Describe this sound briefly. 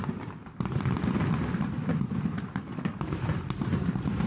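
Aerial fireworks display.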